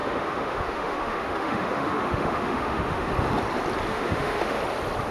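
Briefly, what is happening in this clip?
Small waves washing steadily around the ankles in shallow surf.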